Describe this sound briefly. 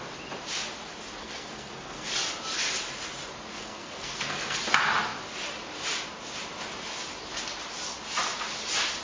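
Cotton jiu-jitsu gis rubbing and bodies thumping onto a floor mat during a mount-escape roll.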